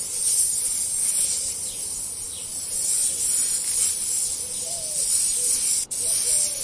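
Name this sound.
hiss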